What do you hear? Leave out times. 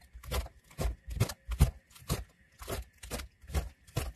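Chef's knife chopping green chili peppers and green onion on a wooden cutting board.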